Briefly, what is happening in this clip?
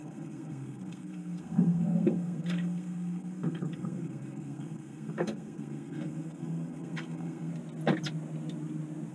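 A boat motor running with a steady low hum, with scattered sharp knocks and clatter on the boat as a bass is handled.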